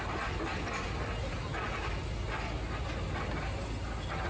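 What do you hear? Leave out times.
Demolition excavators at work on a building.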